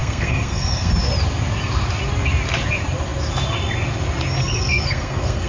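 Outdoor ambience of birds chirping, with two short whistled calls that rise and fall, over a steady low rumble and a faint, steady high-pitched tone.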